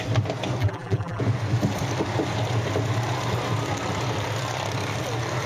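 A recorded roller coaster running: a steady low rumble with faint clatter from the train on its track.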